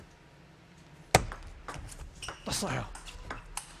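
Table tennis rally: a sharp crack of the celluloid-type ball off a racket about one and a half seconds in, then a quick run of lighter clicks as the ball strikes rackets and table.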